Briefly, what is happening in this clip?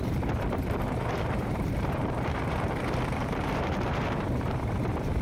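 Royal Enfield Himalayan's 411 cc single-cylinder engine running steadily under way on a dirt track, mixed with heavy wind noise on the phone's microphone.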